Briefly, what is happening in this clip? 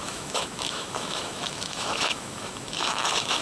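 Work boots stepping down on a pile of dry, brittle peelings on a rubber tray, crushing them with sharp crackling crunches.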